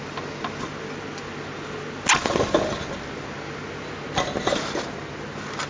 Sound effects > Animals
hamster Squeak， animal sound ，
a hamster's Squeak I recording it by myself by using s sony voice recorder. (ICD-UX560F) The vioce is from by own hamster.